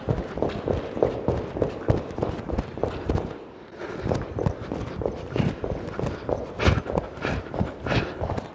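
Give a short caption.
Sneakers stepping quickly on a rubber gym mat in and out of an agility ladder's squares: a rapid, uneven run of light footfalls and shuffles.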